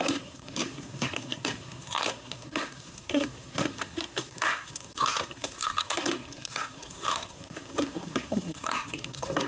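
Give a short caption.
Close-miked biting and chewing of a slab of edible chalk.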